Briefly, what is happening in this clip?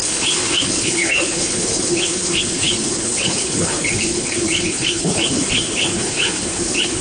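Birds chirping.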